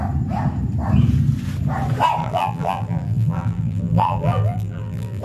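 Dog barking repeatedly, about two to three barks a second, over a steady low hum.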